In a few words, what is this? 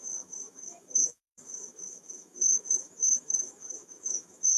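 cricket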